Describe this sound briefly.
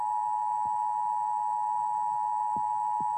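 Emergency Alert System broadcast tones.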